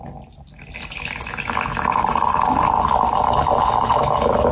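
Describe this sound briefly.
Liquid pouring from a glass French press into a ceramic mug.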